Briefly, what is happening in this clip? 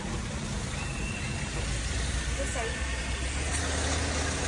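Steady low rumble of a car's engine and tyres on the road, heard from inside the cabin while it drives.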